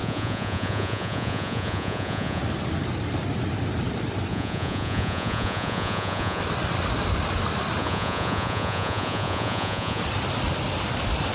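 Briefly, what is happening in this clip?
Small mountain stream rushing over a little cascade: a steady wash of water.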